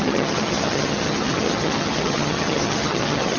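Steady faint hiss of microphone and room noise, with no distinct sound standing out.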